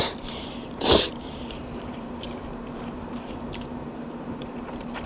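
Two short, loud slurps of jajangmyeon noodles about a second apart, followed by quieter chewing with small wet clicks.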